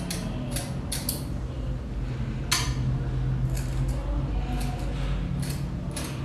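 Scissors snipping through a lock of wet hair: a run of short, sharp snips at irregular intervals, the clearest a little under three seconds in.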